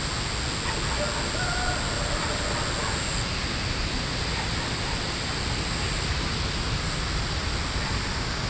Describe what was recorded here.
Early morning, sound of water streams, Dogs barking, Insect sounds